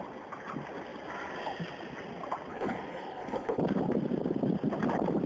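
Scattered knocks and clatters over a steady hiss like wind on the microphone, busier and louder from about three and a half seconds in.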